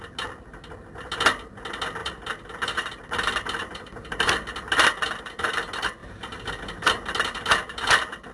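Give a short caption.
A camera rattling in a bicycle's front basket as the bike is ridden, really rattly and noisy.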